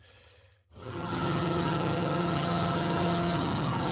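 1957 Cincinnati No. 5 milling machine starting about a second in, then running at a steady pitch as a hum of several steady tones. Its lower tones shift near the end.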